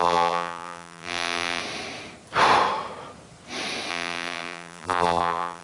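A man's deliberate, moderately deep breaths in a slow, even rhythm: focus breaths, deeper than normal but not very deep. Quieter, steadier breaths alternate with louder ones that start sharply and fade, about one full breath every two and a half seconds.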